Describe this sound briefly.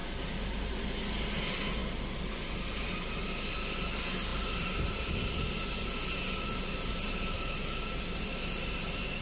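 Steady jet aircraft whine over a low rumble at an airport gate, heard from inside a vehicle's cabin.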